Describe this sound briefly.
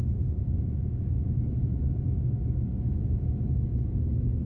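Boeing 787-9 cabin noise beside the wing while the jet rolls on the ground: a steady low rumble with faint whining tones from the GEnx-1B engines.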